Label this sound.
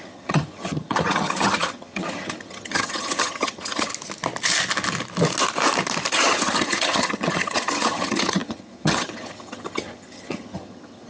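card pack wrapper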